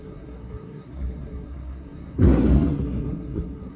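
A firecracker going off outside: a sudden loud bang about two and a half seconds in that dies away over about a second. A fainter low rumble comes just before it.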